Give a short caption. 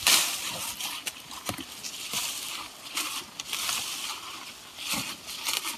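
Belted Galloway cow browsing on tree leaves: foliage rustling and leaves and twigs tearing in an uneven run of faint crackles and clicks.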